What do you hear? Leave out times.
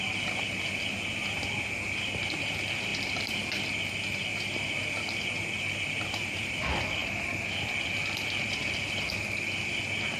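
Night insects chirring in a faint, steady high chorus.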